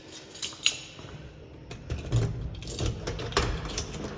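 Keys jangling and the clicks of a lock and handle as the door of a storage unit is unlocked and opened, with one sharp click a little under a second in.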